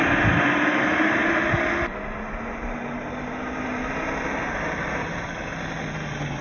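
1/10-scale MST CFX RC crawler driving on gravel: its 27-turn brushed electric motor and gears whine steadily under the sound of the tyres on the stones. The level drops suddenly about one and a half seconds in and then carries on quieter.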